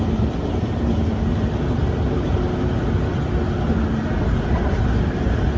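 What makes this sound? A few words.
machinery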